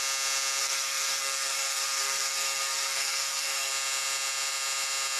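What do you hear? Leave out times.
Handheld angle grinder fitted with a sanding disc running at steady speed, a constant electric motor whine with no change in pitch, as it sands a metal motorcycle bracket down for repainting.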